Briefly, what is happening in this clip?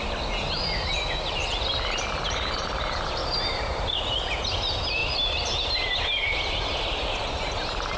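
Woodpecker drumming in a forest.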